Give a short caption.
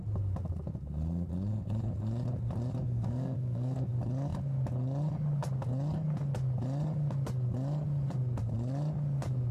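Volvo 850 T5's turbocharged five-cylinder revved hard at a standstill, heard at the tailpipe: several long revs rising and falling.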